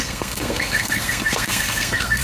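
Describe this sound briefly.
Charcoal and ash being poked and stirred with a stick in a metal barrel stove, giving scattered light scrapes and clicks.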